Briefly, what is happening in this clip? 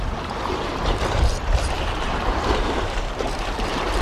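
Wind buffeting the microphone in uneven gusts, over choppy lake water washing against the shore rocks.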